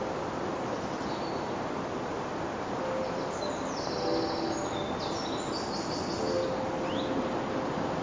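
Outdoor nature ambience: a steady airy hiss with faint low humming tones, a burst of high rapid trilling chirps about three to five seconds in, and a short rising chirp near the end.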